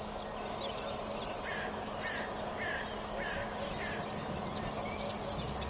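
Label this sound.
songbird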